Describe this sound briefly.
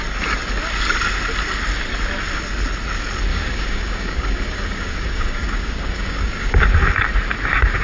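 Skis sliding and scraping over packed snow, with wind rumbling on the camera microphone.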